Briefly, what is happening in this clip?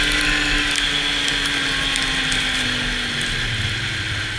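Arctic Cat snowmobile engine running at steady trail speed under a steady rushing noise.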